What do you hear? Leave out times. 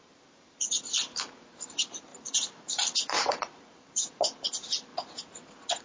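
Writing by hand on paper.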